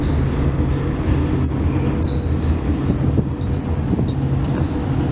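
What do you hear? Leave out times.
Ferry under way: a steady low rumble and hum from the ship's engines carried through the deck and cabin, over a continuous rushing wash.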